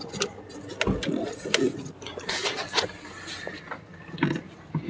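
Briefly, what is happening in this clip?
Irregular light clicks, taps and rattles of hands handling a plastic air-intake box and its clips and fasteners in an engine bay, with the engine off.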